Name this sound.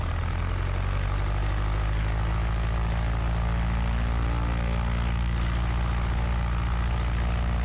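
aircraft engine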